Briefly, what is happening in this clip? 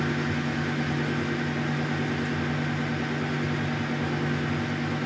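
1972 Weiler Matador SV lathe running steadily at 600 rpm with a carbide insert under power feed, taking a 0.75 mm deep cut along the outer diameter of a 22 mm bar. It makes an even machine hum with a few constant tones.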